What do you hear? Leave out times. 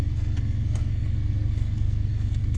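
Steady low rumble of an idling diesel engine, heard inside a semi-truck cab.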